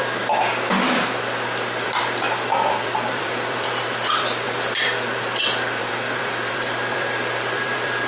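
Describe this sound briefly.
A metal spoon clinks and scrapes against a bowl and plate as food is spooned out: about ten short, irregular clinks.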